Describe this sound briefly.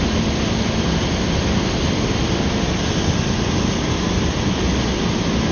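Overhead grab crane hoisting a clamshell grab bucket, a loud, steady mechanical running noise, with water streaming off the grab.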